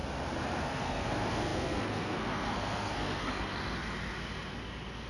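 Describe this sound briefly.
Heavy truck with a long trailer passing close by.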